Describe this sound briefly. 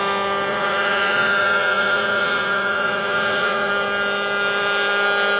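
Combustion engine and rotors of a scale RC Sikorsky HO3S-1G model helicopter in flight, a steady high-pitched engine whine with rotor noise.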